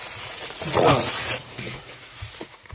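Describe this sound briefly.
Clear cellophane wrapping crinkling and rustling as a pack of patterned paper sheets is pulled out of it by hand, with irregular small crackles.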